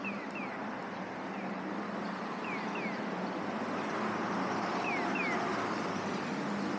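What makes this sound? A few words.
traffic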